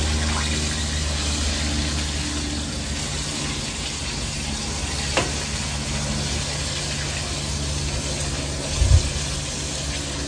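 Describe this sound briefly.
Fish frying in hot oil: a steady sizzle over a low hum.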